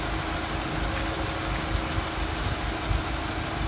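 Class 66 diesel locomotive's two-stroke V12 idling while its container freight train stands waiting at a signal: a steady low engine hum with one held tone over a low rumble.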